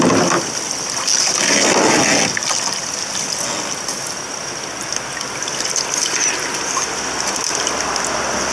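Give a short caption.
Water splashing and sloshing around a sea kayak as it is rolled over and back up again and again, with the sweep of a narrow wooden paddle.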